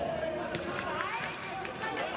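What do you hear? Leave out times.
A football kicked and bouncing on a hard outdoor court.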